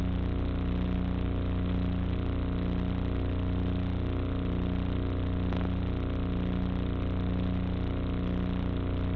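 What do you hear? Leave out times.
Electric motor and propeller of an FPV drone running at a steady throttle, a loud even hum heard through the onboard camera's microphone. Brief bursts of hiss come and go.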